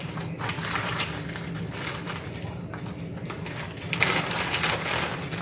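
Plastic bag of grated cheese crinkling in bursts as it is handled, loudest about four seconds in, over a steady low hum.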